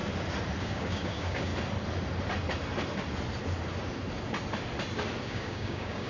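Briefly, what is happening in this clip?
Freight cars of a long mixed freight train (gondolas, boxcars, tank cars and hoppers) rolling past: a steady noise of steel wheels on rail with a low hum and a clickety-clack of wheels over rail joints.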